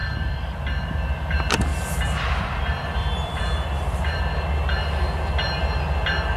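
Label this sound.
train horn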